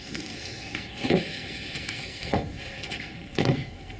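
Soldiers' boots striking the paving in a slow ceremonial march: four sharp, evenly spaced steps, about one every second and a quarter.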